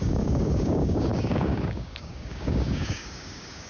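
Wind buffeting the phone's microphone outdoors as a low rumble in gusts, strongest in the first two seconds, surging again briefly and dying down near the end.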